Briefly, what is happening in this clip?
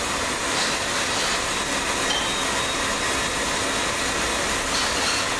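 A steady, loud rushing noise of running kitchen machinery.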